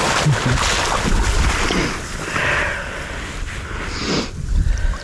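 Wading through shallow salt-marsh water and tall marsh grass: stems brushing against clothing and water sloshing, with wind rumbling on the microphone and a brief louder swish about four seconds in.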